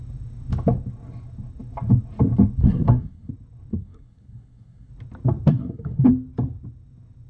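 Kitten scrambling and bumping about right beside the microphone in a fleece-lined cabinet: three short bursts of thumps and scuffs over a steady low hum.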